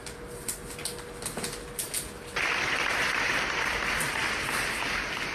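Crackling rustle of a plastic flour bag being squeezed and shaken to force flour out of a small hole. Light scattered clicks at first, then the dense crackle starts suddenly about two and a half seconds in.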